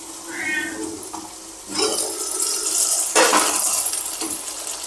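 Chicken with shallots and dried red chillies simmering in a non-stick pan, bubbling and sizzling in the juices released from the chicken as the steel lid comes off about two seconds in. A metal knock about three and a half seconds in as the lid is set down, and a brief high tone near the start.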